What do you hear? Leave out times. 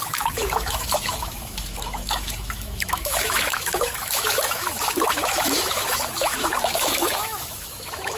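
Water trickling and splashing in a continuous, irregular patter, with occasional low rumbles.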